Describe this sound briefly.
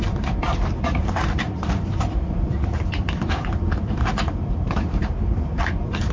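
Wooden spatula stirring and turning pieces of crab in a nonstick pan, the hard shells clicking and knocking against each other and the pan in an irregular clatter. A steady low hum runs underneath.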